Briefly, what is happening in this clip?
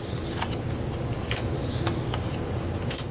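Cardstock game cards being flipped off a stack one at a time.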